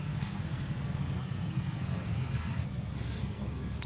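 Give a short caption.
Forest insects whining steadily at a high pitch, with a faint pulsing chirp underneath.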